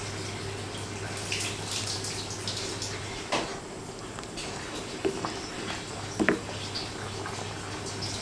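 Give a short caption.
Squid, tofu and potato gulai in coconut milk simmering in a wok, with small scattered bubbling pops over a steady low hum.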